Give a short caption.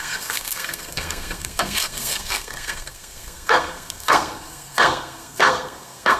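Thin corrugated metal roofing sheets being handled and stacked.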